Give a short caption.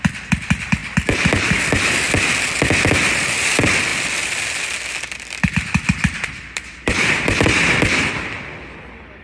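Consumer fireworks cake (multi-shot battery) firing in volleys: quick runs of sharp shots with a hiss running under them, broken by short pauses.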